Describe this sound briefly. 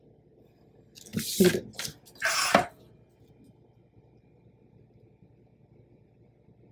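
Card stock and patterned paper being handled and slid over a cutting mat, in a few loud rustling, scraping bursts with quiet gaps between.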